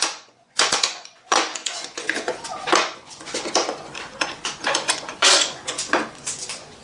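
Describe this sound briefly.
Wooden frame saw cutting across a pine board by hand, in runs of quick back-and-forth strokes with short pauses between them.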